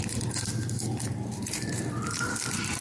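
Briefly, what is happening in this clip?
Butter paper crinkling and rustling in irregular crackles as it is folded by hand around small suppositories.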